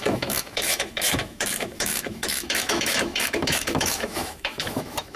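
Ratchet clicking in quick, uneven runs while the 18 mm nuts on a pickup's front strut top mount are backed off.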